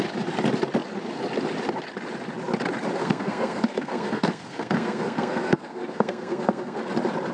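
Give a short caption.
An alpine slide sled running fast down its concrete track: a steady rolling noise of the sled on the track mixed with wind on the microphone.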